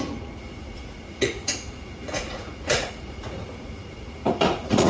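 Metal clinks and clanks as a Thermobaker pan is set down into a Chambers stove's Thermowell and the well's metal lid is put on; about eight separate knocks, the loudest near the end.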